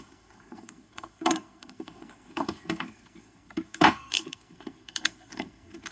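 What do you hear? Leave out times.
Irregular light clicks and taps of small metal and plastic parts handled in an opened Tokyo Marui MP5 airsoft electric gun gearbox during piston-to-sector-gear (AOE) adjustment.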